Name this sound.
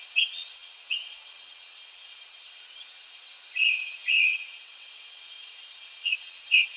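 songbird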